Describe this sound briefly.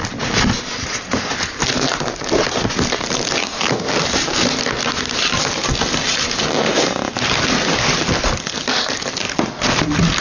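Clear plastic packing crinkling and rustling as it is handled in a foam fish-shipping box, with many sharp, irregular crackles.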